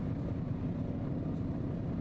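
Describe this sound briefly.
Scottish Aviation Twin Pioneer's Alvis Leonides radial piston engines and propellers running at a steady low drone, heard inside the cabin as the aircraft taxis over tarmac.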